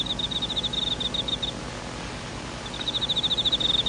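Cricket chirping: two high, rapid pulsing trills, each about two seconds long, with a pause of about a second between them.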